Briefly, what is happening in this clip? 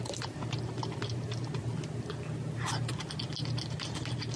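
A person eating braised chicken and glass noodles: chewing, with many light clicks of utensils against a dish and a few louder clacks, over a low steady hum.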